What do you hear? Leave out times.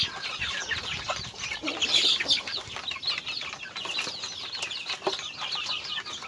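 A flock of native chickens pecking feed from a wooden trough, a rapid irregular tapping of beaks on wood, with scattered clucks.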